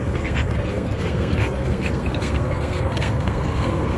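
A white-tailed deer licking and sniffing at a pair of jeans up close: a run of short, soft sounds at irregular intervals over a steady low background rumble.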